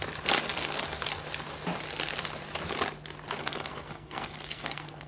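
Plastic bags crinkling and rustling in irregular bursts as they are handled and set down on a table, over a steady low electrical hum.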